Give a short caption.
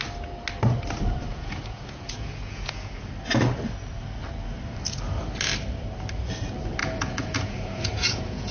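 Irregular clicks, taps and light metal clatter from hands working on an opened car radio head unit, handling its ribbon-cable connectors and sheet-metal chassis, with a few sharper knocks.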